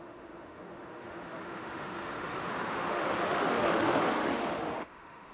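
Mercedes-Benz F015 concept car approaching and passing close by, a rushing tyre and wind noise with no engine note that swells to a peak. The sound cuts off suddenly near the end.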